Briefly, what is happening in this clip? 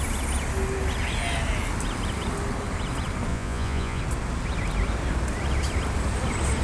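City street ambience: a steady low rumble of road traffic, with a few faint, short, high chirps.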